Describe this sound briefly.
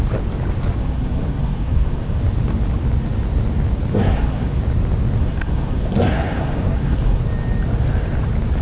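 A man grunting and sighing now and then as he fights a catfish on rod and reel.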